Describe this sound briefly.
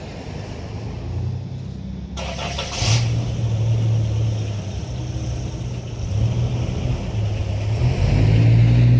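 A mail delivery truck's engine running on the street.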